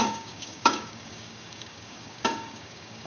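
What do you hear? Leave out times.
Chicken pieces being stirred as they brown in a stainless steel pot: the stirring utensil knocks and scrapes against the pot about half a dozen times, some knocks ringing briefly, over a faint sizzle of frying.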